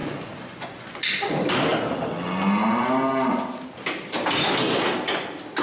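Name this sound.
cattle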